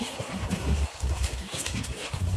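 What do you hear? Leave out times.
Choppy water splashing and lapping, with wind buffeting the microphone as an uneven low rumble that comes and goes in gusts.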